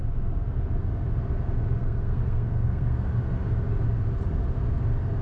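Loud, steady low rumble of road and engine noise inside a moving car's cabin. It starts abruptly with a click about a third of half a second in.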